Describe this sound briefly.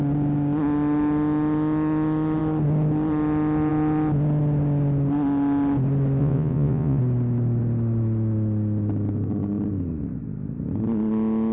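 Triumph Street Triple 675's inline three-cylinder engine ridden with no exhaust, pulling at steady revs.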